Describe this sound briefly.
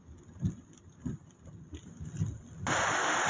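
Raindrops tapping irregularly on a car's windshield and roof, heard from inside the closed car.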